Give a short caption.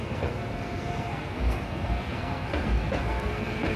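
Hankyu 1000 series electric train pulling out and gathering speed.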